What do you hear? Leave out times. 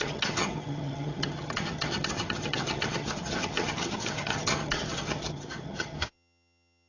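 Kitchen knife tapping on a plastic cutting board while fine-chopping green chillies and coriander: quick, irregular taps.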